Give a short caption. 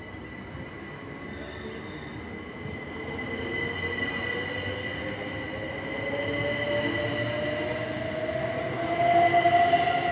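GWR Class 387 Electrostar electric multiple unit pulling away, its traction motor whine rising steadily in pitch as it gathers speed, over a steady high-pitched whine.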